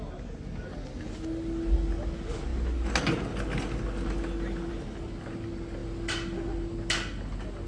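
Car service shop background: a steady droning tone that sets in about a second in, a low rumble, sharp metallic clanks about two and a half seconds in and twice more near the end, and voices in the background.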